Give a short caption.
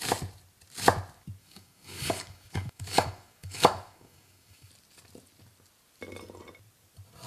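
Chef's knife cutting carrot on a wooden cutting board.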